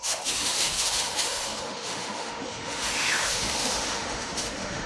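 Plastic bag rustling and water splashing as a hooked crucian carp is landed and handled, with bursts of crinkling in the first second and a half.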